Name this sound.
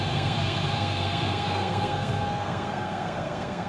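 boat engine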